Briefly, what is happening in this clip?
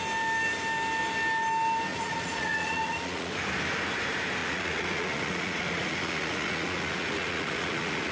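CNC router spindle milling ABS sheet on a flatbed cutting table: a steady high whine over a rushing machine noise.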